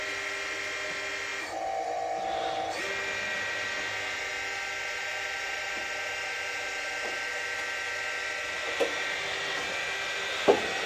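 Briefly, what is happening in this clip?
Radio-controlled Volvo articulated dump truck model whining steadily as its bed tips up to dump the load and comes back down.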